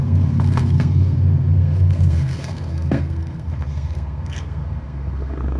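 Cellophane wrapping and cardboard firework boxes crinkling and scraping as they are handled and set down, with a few short clicks, the sharpest about three seconds in. Under it a steady low hum that drops in level about two and a half seconds in.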